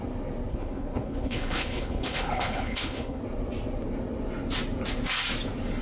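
Several short rustling, hissing handling noises over a low steady hum, starting about a second in, with the longest and loudest near the end.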